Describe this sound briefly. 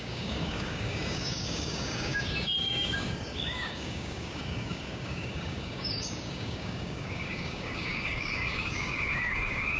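Natural outdoor ambience of frogs croaking with birds chirping over a steady background hiss.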